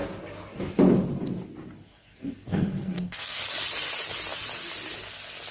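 Battered round potato slices deep-frying in hot oil in a wok: a steady sizzle that starts abruptly about three seconds in. Before it come a few brief handling sounds, one loud about half a second in.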